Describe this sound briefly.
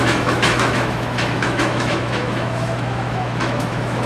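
Spatula stirring and scraping choux paste around a frying pan while it cooks over a gas flame.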